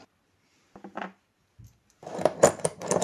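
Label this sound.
metal hardware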